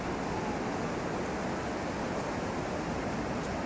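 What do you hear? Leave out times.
Surf breaking on a sandy beach: a steady wash of waves.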